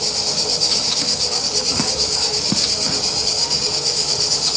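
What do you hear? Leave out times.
Continuous high-pitched buzzing of an insect chorus with a fast, fine pulse, holding steady throughout. A faint steady lower hum runs beneath it.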